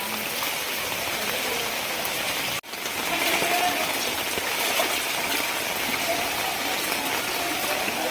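Steady rain falling on knee-deep floodwater, with water sloshing around people wading through it; the sound cuts out for an instant about two and a half seconds in.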